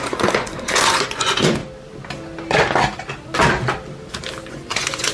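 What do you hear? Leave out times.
A sealed trading card box being unwrapped and opened by hand.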